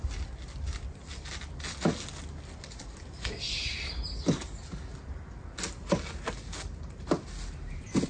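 Kitchen knife cutting an onion on a cutting board: about eight sharp knocks of the blade hitting the board at irregular intervals, with a short rustle of papery onion skin being peeled about three and a half seconds in.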